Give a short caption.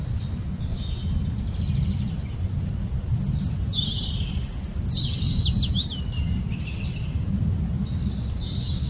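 Forest ambience with birds chirping and calling over a steady low rumble.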